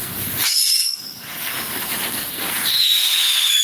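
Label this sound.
firework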